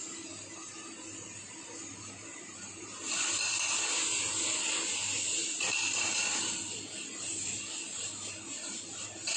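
Chopped mushroom, onion, potato and tomato sizzling in a frying pan over a high gas flame, with the pan flaring into flames. The sizzle and rush of the flames grow louder about three seconds in. There are short knocks of the pan against the burner twice, the second near the end.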